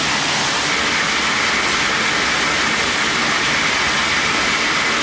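Steady din of a gold room's wet concentrating plant running: pumps, a jig and a centrifugal concentrator bowl, with water rushing through the pipes and the jig bed. A higher hiss strengthens about a second in.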